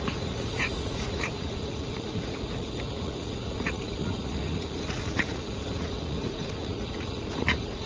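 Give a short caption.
A tortoiseshell cat eating dry kibble and wet cat food close to the microphone: scattered small crunching clicks of chewing over a steady background hiss.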